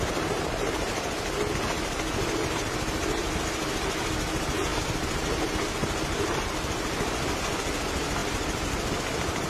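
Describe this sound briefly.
Bank of outboard motors on a Cigarette powerboat running steadily at high speed.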